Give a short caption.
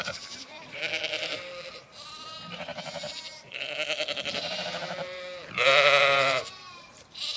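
A flock of Zwartbles sheep, ewes and lambs, bleating: many separate wavering calls one after another, some overlapping.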